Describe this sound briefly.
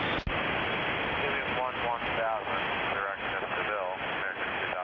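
Air traffic control radio feed with loud steady static, faint garbled voice transmissions under it, and sharp clicks where transmissions key on and off.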